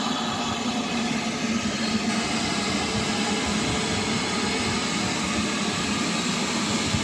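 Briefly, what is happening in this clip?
Steam locomotive 7827, a GWR Manor-class 4-6-0, drawing into the platform, its sound slowly growing.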